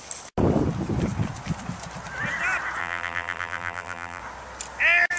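Men yelling: one long held yell in the middle, then a short, loud yelp near the end.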